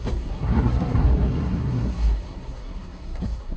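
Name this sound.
pickup engine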